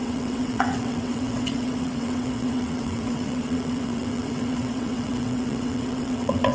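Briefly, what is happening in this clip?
Fish pieces sizzling lightly in an aluminium pot as their remaining liquid cooks off, over a steady low hum.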